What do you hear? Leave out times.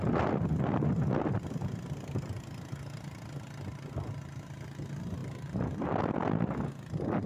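Motorcycle engine running under way on a dirt track.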